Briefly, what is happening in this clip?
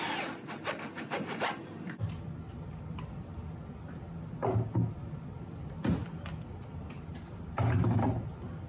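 Cordless drill driving 1¼-inch pocket-hole screws into pine in short whirring bursts, broken by sharp clicks and knocks of the bit, screws and wood being handled.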